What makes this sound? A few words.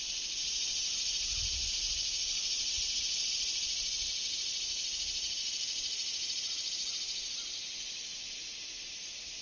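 nature ambience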